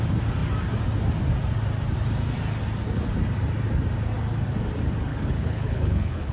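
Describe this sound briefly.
Motorbike and car traffic on a narrow city street.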